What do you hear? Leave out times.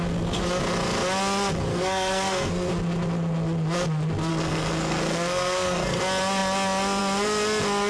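Supercharged Honda K24 four-cylinder engine of a race-prepared Civic at full load on track, heard from inside the cabin.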